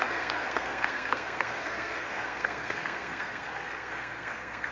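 Church congregation applauding, the clapping dying away gradually over the last few seconds.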